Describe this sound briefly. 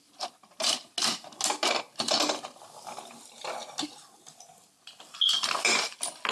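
Wooden toy blocks and small plastic toy pieces clattering and scraping on a wooden floor as a plastic toy front loader is pushed into them and scoops them, with many sharp knocks in quick runs.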